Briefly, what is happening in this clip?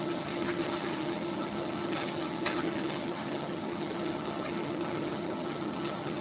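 Fish steak and a piece of pork frying in a little oil in a nonstick pan on an induction hob: a steady sizzle with faint crackles, over a steady hum.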